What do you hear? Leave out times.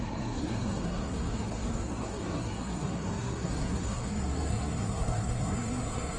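Train running, a steady rumble with a high whine that rises slowly in pitch and grows a little louder.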